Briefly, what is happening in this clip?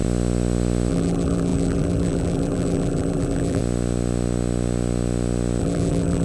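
Steady electrical buzzing hum, unchanging throughout, with a faint thin high whine above it.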